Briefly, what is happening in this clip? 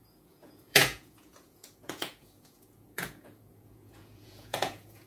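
Scattered light clicks and knocks of small plastic portion pots and a spoon being handled as mush is spooned into them and the pots are stacked.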